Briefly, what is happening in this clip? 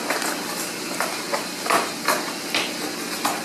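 Irregular short taps and scuffs from a Ragdoll cat and kitten wrestling on a corrugated-cardboard scratcher bed.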